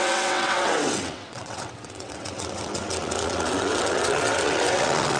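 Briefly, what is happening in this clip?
No-prep drag cars' engines: a burnout with the engine revving hard.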